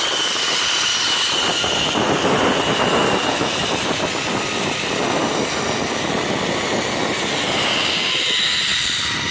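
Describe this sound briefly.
Zip-line trolley pulley rolling along a steel cable: a steady whirring whine mixed with wind rushing over the microphone.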